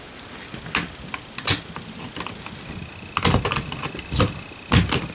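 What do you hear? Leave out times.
Scattered sharp clicks and light knocks of a plastic and diecast toy robot's leg parts being worked by hand and with a screwdriver to tighten a loose knee pin.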